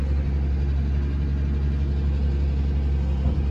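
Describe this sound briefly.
Steady low rumble of a Boeing 777-300ER's GE90 jet engines at climb power, heard from the ground as the airliner climbs away after takeoff.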